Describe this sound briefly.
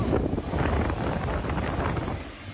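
Locomotive cab noise: a steady, loud rumble of the locomotive running on the track, heard from inside the cab, with wind buffeting the microphone.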